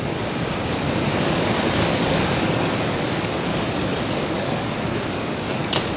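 Steady rushing noise, with one sharp click about six seconds in.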